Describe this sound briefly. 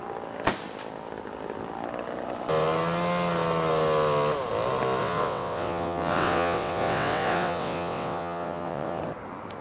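Two-stroke chainsaw running in bursts as it cuts, its pitch rising and falling with the throttle.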